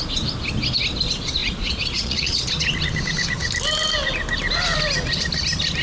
Chamesson, France - Turtledoves
In this small village of the Burgundy area, we are in a very old wash-house. Just near, turtledoves are singing a very throbbing vocal. Around, swallows are moving fast and singing on an electric wire.
31 July